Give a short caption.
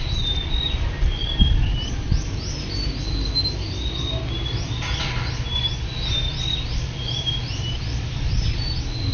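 Birds chirping: repeated short high calls throughout.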